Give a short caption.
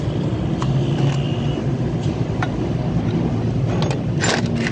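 Hammer striking a steel drift set into a Mazda 3500 gearbox case.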